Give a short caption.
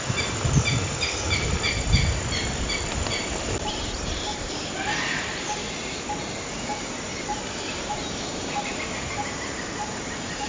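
Outdoor wild ambience: a steady high-pitched insect drone with birds calling in short repeated notes, over a low rumble.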